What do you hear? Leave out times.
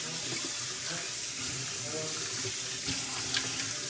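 Water running steadily from a kitchen tap into a sink.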